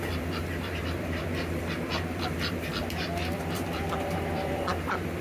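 Domestic ducks quacking, short calls in quick succession over a steady low hum, with two sharp louder calls near the end.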